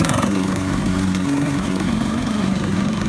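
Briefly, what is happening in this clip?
Snapper rear-wheel-drive mower's Briggs & Stratton engine starting on its electric starter, fed from a jump pack because its battery is dead.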